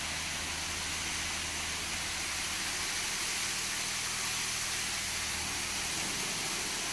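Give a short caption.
Laser Wash PE-M9 touchless car wash spraying high-pressure water over a car: a steady hiss of spray over a low machine hum.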